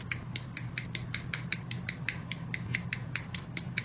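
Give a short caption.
Sprue cutters snipping plastic model parts off their sprues.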